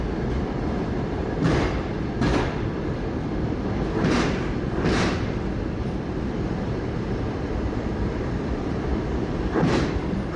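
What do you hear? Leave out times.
Passenger coaches rolling slowly past over a steady rumble. The wheels click over a rail joint in pairs, one pair for each bogie's two axles, four pairs in all.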